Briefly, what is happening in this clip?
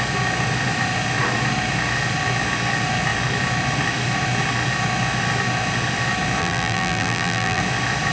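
Leak-test bench equipment running: a steady pump-motor whir with a constant high whine over a hiss, unchanging throughout.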